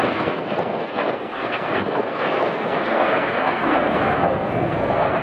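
A formation of BAE Hawk T1 jet trainers flying by, their jet engines making a steady, loud rushing noise.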